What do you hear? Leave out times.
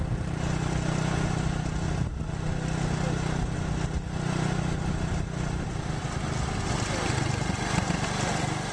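Engine running steadily with road and wind noise, heard from inside a moving vehicle.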